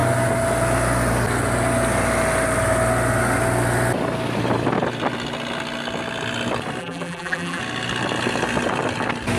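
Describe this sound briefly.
A boat's engine running steadily with a constant hum, heard on board, with water hissing along the hull.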